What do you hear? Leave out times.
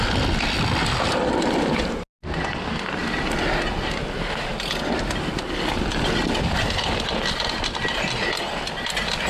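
Mountain bike riding fast down a dirt singletrack.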